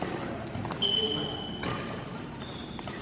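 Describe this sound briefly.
Badminton rally: several sharp racket hits on the shuttlecock and footfalls on the court.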